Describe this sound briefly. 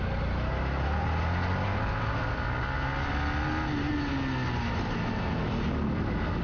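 Yamaha MT-15's 155 cc single-cylinder engine running through its stock exhaust while riding, its pitch climbing in several pulls of acceleration and falling back in between.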